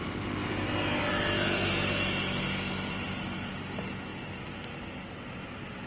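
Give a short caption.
Road traffic: several motor vehicles pass one after another, each engine sound swelling and fading.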